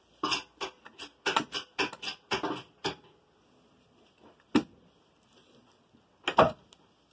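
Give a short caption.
Sharp metallic clicks and clanks from a 12-valve Cummins cylinder head and its hoist chains as the hanging head is handled.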